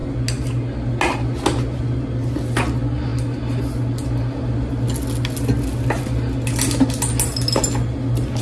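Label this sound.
makeup containers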